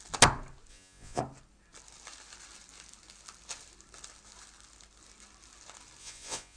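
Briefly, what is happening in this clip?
Bubble wrap and a plastic bag crinkling and rustling as they are handled and pulled off a part.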